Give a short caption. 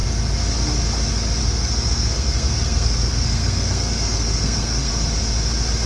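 Hummer H3's engine running steadily at low revs as the 4WD crawls slowly over rock, with a constant high hiss over it.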